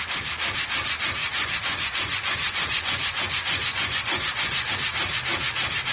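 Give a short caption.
Vertical frame saw (gang saw) with several blades cutting through a log: a steady, rasping noise that pulses with each fast up-and-down stroke of the saw frame.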